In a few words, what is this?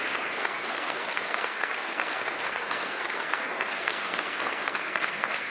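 applause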